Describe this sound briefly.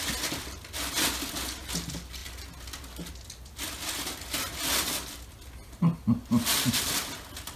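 Fabric crinkle cat tunnel rustling and crinkling in irregular bursts as a cat scrambles and thrashes around inside it.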